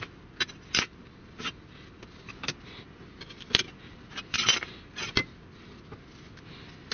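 A metal square and laminated plywood strips clinking and knocking on a table-saw top while holes are marked out in pencil. The clicks and knocks come about ten times at irregular intervals.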